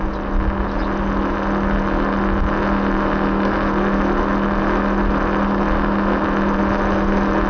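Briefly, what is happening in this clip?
A motor vehicle's engine running with a steady hum.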